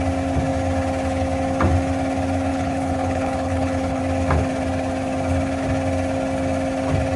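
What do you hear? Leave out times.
Hyd-Mech S-20A Series II horizontal bandsaw running in its automatic cycle: a steady hum from its motor, hydraulics and blade.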